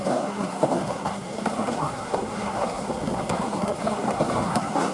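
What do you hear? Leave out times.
Hoover Vision Dynamic front-loading washing machine tumbling laundry through rinse water in its final rinse: a steady sloshing of water and wet fabric over a low motor hum, with a few small clicks.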